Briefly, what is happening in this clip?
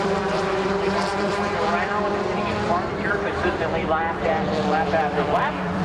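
Several stock-car engines racing around a dirt oval at once, their pitch rising and falling as the cars circle the track.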